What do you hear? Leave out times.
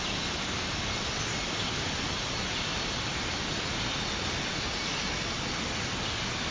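Steady forest ambience: an even background hiss with faint high-pitched animal calls.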